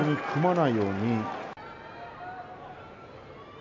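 A faint voice speaking for about a second and a half, then near silence.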